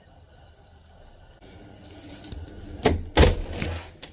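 A front door being unlatched and opened: quiet at first, then rustling and small clicks, and two sharp clunks close together about three seconds in.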